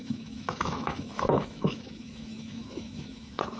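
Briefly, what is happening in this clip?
Close-up eating sounds: chewing and wet mouth smacks with a few sharp clicks.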